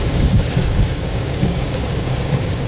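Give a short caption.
Heavy rain pelting a car's roof and windshield, heard from inside the cabin, steady and dense over a deep low rumble.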